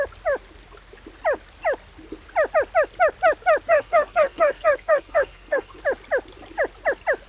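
An unseen animal calling a long series of short, loud, downward-slurring notes, about four or five a second, thinning out for a couple of seconds early on before resuming; a stream runs faintly underneath.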